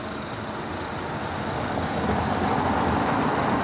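Traffic noise from a road vehicle passing, a steady rush of tyres and engine that grows louder about halfway through.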